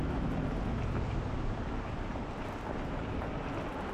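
Steady rumbling noise of an e-bike rolling along a rough off-road trail, tyres running over the uneven surface.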